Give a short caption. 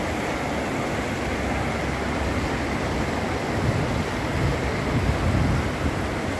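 Wind rushing over the microphone as a steady noise.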